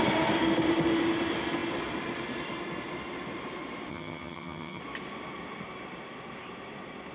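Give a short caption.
Electric multiple-unit passenger train passing close by and running away along the line, its wheels rumbling on the rails under a whine of several tones from the traction gear.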